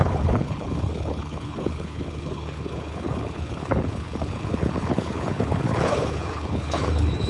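Heavy diesel machinery running steadily, a low engine rumble with scattered knocks and clatter.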